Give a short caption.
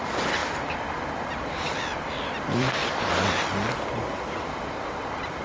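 Scattered short calls from wetland birds over a steady background hiss.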